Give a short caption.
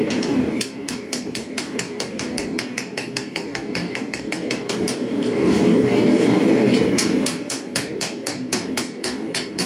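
Hammer blows on a red-hot steel blade lying on an anvil.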